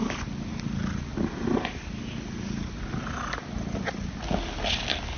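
A young calico cat purring: a faint, low, grumbly purr, with a few soft rustles from a hand stroking its fur.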